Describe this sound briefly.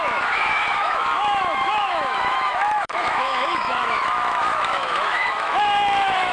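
Football crowd shouting and cheering, many voices overlapping at once.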